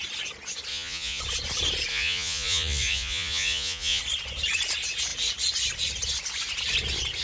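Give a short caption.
A flock of budgerigars chattering and chirping without pause, a dense high twittering, with a few low thumps underneath.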